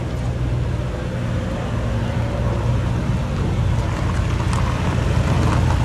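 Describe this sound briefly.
Supercar engines running at low speed as the cars pull out one after another.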